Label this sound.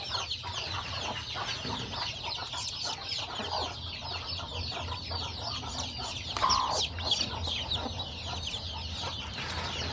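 chicks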